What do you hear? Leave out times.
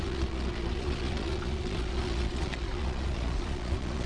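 Icebreaker ship's engine running with a steady low rumble and a constant hum as the hull breaks through drift ice, with the grinding of ice along the side and a few faint cracks.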